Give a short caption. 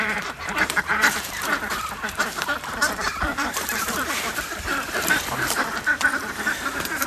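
A flock of domestic ducks calling over and over, many short calls overlapping one another.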